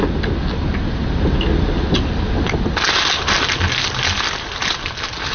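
Foil-wrapped food sizzling and crackling on top of a camping heater: a dense crackling hiss that sets in suddenly about three seconds in. Before that, only a low rumble with a few faint clicks.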